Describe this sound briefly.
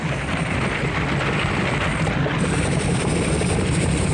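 A 354-plate HHO hydrogen generator running at full output, about 57 amps.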